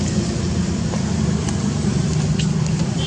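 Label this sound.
rumble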